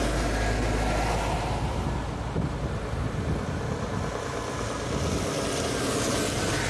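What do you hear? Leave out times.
A convoy of heavy lorries, Scania tractor units among them, driving past one after another.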